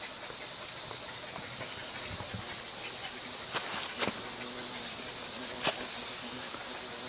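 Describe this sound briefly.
Steady, high-pitched hiss of a woodland insect chorus.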